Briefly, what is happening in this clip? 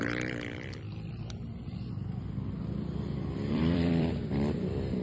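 Racing ATV engines revving hard as quads pass close by one after another, the pitch rising and falling with each shift and pass.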